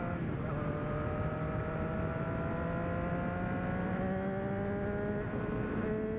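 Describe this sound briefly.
Motorcycle engine under way.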